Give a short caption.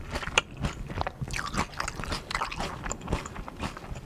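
Chewing and biting of crisp Black Sapphire grapes eaten whole with their skins: a continuous run of wet crunches and small clicks.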